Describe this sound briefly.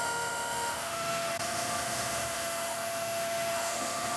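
CNC milling machine cutting a steel 1911 slide with a 1/8-inch cutter, its spindle running at about 6800 RPM. A steady spindle and cutting whine.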